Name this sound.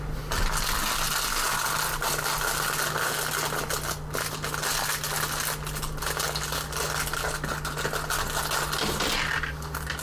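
plastic bag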